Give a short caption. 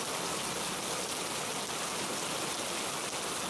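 Steady rain falling: a dense, even hiss of many fine drops, unchanging throughout.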